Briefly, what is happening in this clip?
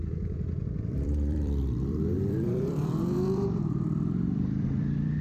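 Ducati Panigale V4S superbike's V4 engine riding at low city speed, the revs rising and falling several times as the bike pulls away and shifts gear.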